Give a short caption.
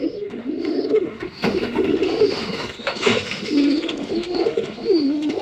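A flock of fancy pigeons cooing: many low, rolling coos overlap continuously. A faint high chirping repeats above them, with scattered clicks.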